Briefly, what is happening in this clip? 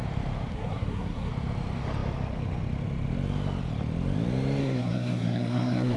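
Yamaha Tracer 9 GT's 890 cc three-cylinder engine riding along, its revs rising and falling several times over a steady rushing noise.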